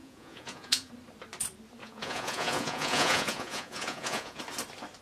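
Plastic bags crinkling and small metal hose clamps clinking as they are sorted by hand, with one sharp click about half a second in and a longer stretch of dense crackly rustling and clatter from about one and a half seconds in.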